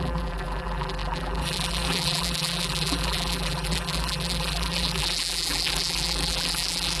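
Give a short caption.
Kimchi fried rice sizzling in a frying pan, with a steady low hum underneath.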